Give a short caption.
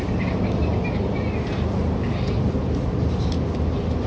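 Steady low rumble of background noise, with faint distant voices and a few light clicks over it.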